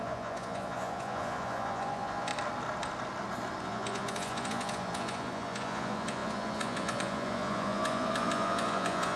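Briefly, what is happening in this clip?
Bridgeport Series 1 vertical mill's 2 hp variable-speed head running.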